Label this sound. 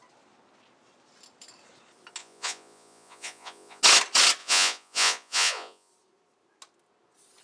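impact wrench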